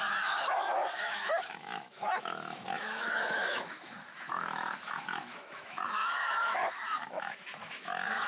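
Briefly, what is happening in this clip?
Caught wild sow squealing again and again in loud, strained cries with short breaks between them, the sound of a hog pinned by hunting dogs.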